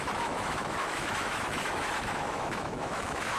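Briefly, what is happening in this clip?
Concert crowd screaming steadily, the noise so loud that it overloads a phone's microphone into a harsh, distorted roar.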